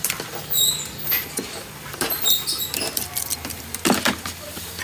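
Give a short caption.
Small clicks and taps of test leads and small parts being handled on a wooden workbench.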